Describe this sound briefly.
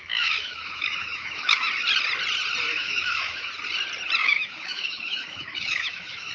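Breeding colony of elegant terns calling en masse.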